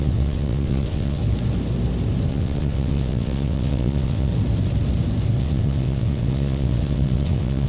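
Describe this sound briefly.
Steady low rumble of a car's engine and tyres on a wet road, heard from inside the cabin, with rain hitting the windscreen.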